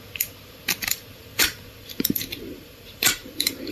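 Irregular small metallic clicks and taps of a lock pick and tension wrench working inside a padlock, with two sharper clicks, one about one and a half seconds in and one a little past three seconds.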